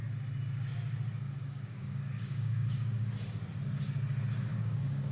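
Diesel locomotive engine drone, a steady low rumble that grows louder a little over two seconds in as the train draws closer.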